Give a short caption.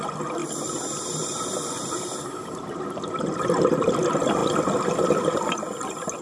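Scuba diver breathing through a regulator underwater.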